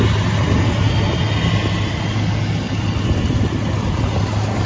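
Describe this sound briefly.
White 4-270 four-wheel-drive tractor's diesel engine running steadily under load while pulling a strip-till bar, a constant low drone.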